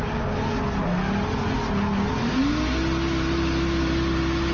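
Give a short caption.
BMW E30 drift car's engine heard from inside the cabin on a drift run.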